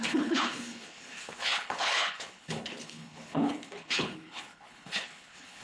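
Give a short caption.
Scattered knocks and clatter of hands, tools and parts being handled on a motorbike in a small workshop.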